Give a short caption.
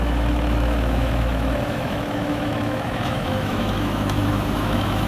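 Vehicle engine running with a steady low drone and an even rushing noise over it.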